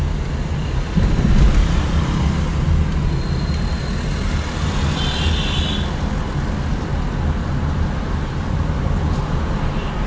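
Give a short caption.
Steady low road and engine rumble inside a moving car's cabin in city traffic.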